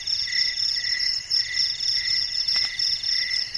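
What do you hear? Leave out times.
Night chorus of insects: several steady high-pitched chirping and trilling calls at once.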